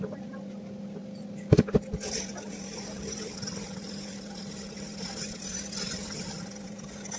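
A drawing tool scratching and rubbing on paper as a pencil drawing is shaded. It starts about two seconds in, after a couple of light taps, and goes on as an uneven scratchy hiss.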